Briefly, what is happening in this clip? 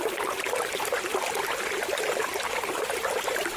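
A steady trickling, crackling noise like running water, unchanged throughout.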